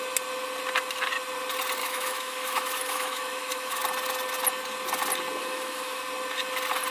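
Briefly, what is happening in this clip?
King Canada benchtop parts washer's small electric pump running with a steady hum, cleaning fluid flowing out through the flow-through brush as metal parts are scrubbed in the tub, with a few light clicks of metal.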